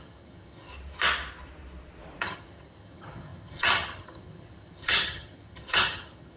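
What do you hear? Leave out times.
Kitchen knife slicing a peeled potato into thin rounds on a wooden cutting board.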